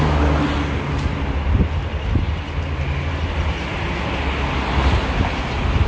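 Street background noise with a steady low engine hum.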